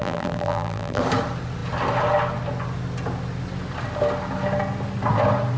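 Dump truck tipping its load: the engine runs with a steady low hum as the bed rises, and soil and rocks slide out and thud onto the pile in several bursts, the loudest near the end.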